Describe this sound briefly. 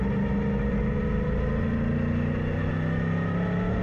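Yamaha MT-10's inline-four engine running hard up a mountain road.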